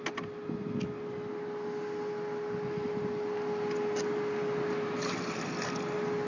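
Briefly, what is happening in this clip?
Water poured from a plastic bucket into a plastic measuring pitcher.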